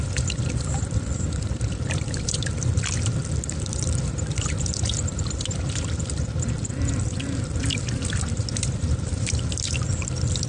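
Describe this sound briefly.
Gloved hands groping and splashing through shallow muddy water.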